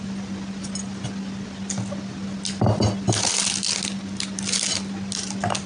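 Clear plastic wrapping crinkling and crumpling in bursts, after a couple of sharp knocks of dishes or cutlery a little before. A steady low hum runs underneath.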